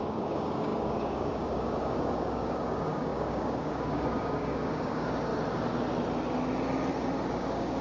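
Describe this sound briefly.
Farm tractors' diesel engines running steadily while driving over a silage clamp.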